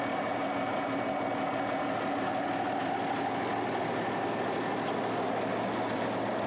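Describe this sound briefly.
Caterpillar D9 bulldozer's diesel engine idling steadily.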